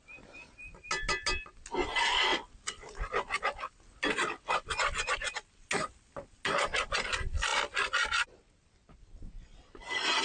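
Metal spatula scraping and stirring food in a skillet over a campfire, in about six rasping spells of strokes.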